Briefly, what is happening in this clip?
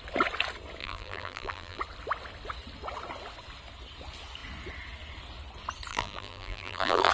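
Hands working through thick, watery pond mud.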